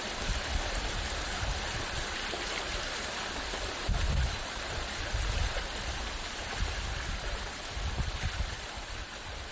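Steady rushing ambient noise with irregular low rumbles, the strongest about three and a half seconds in; it fades toward the end.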